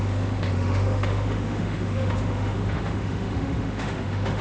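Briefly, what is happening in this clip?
JCB 3DX backhoe loader's diesel engine running steadily while its backhoe bucket digs soil, with scattered clicks and knocks.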